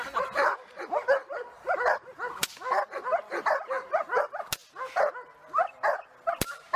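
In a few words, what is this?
dog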